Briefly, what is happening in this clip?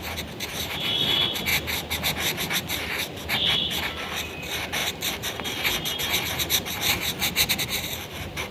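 Light blue colour pencil shading on paper in quick back-and-forth strokes, a faint continuous scratching that pauses briefly a couple of times.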